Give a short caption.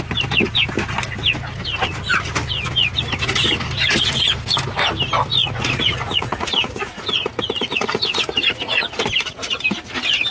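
A flock of chickens clucking and cheeping in a coop.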